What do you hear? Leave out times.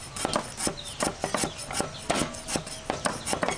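Cleavers chopping lemongrass on a thick wooden chopping block: a fast, uneven run of sharp knocks, with more than one cleaver going at once.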